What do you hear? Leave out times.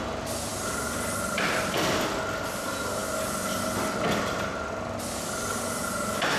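Hand-made pendulum marking tool, a heavy bowl hung on a rope, swinging over paper on a concrete floor.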